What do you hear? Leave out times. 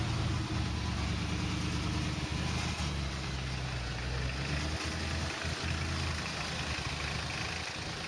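Audi R8 GT's V10 engine running at low revs.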